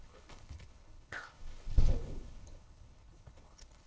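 A loud, low thump about two seconds in, close to the microphone, as an arm brushes past on the carpet. A sharper click comes just before it, and a few light clicks follow as small toy monster trucks are picked up and handled.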